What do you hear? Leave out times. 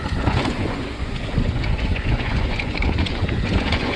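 Mountain bike riding fast down a loose dirt and gravel trail: wind noise on the microphone over the tyres rolling on gravel, with frequent knocks and rattles from the bike over bumps.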